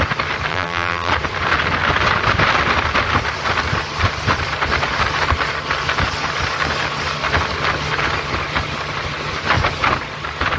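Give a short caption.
Speedboat under way on a river: steady engine hum with wind buffeting the microphone and water rushing past.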